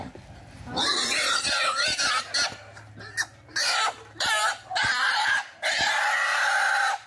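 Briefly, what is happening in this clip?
Young pig squealing loudly and repeatedly as it is held down with a knife at its throat for slaughter.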